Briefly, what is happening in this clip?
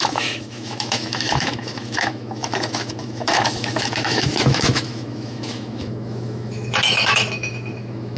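A microwave oven running with a steady low hum, under scattered clinks and knocks of dishes and containers being handled.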